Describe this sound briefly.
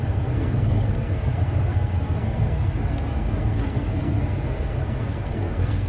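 Running noise of a moving passenger train heard from inside a couchette car: a steady rumble of wheels on rails.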